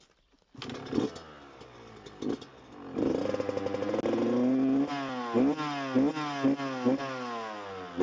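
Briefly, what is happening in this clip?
Two-stroke dirt bike engine, a Kawasaki KX500, revving up and down again and again, its pitch climbing and falling in repeated sweeps with sharp blips.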